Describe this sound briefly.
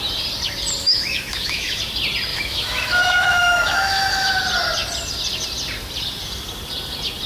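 Outdoor ambience of small birds chirping and singing in short repeated high notes, over a steady low background hum.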